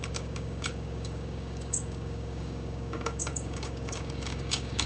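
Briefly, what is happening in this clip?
Scattered small metallic clicks and taps of a small Phillips screwdriver and tiny screws as the screws holding the laptop's 2.5-inch drive are refitted, over a steady low hum.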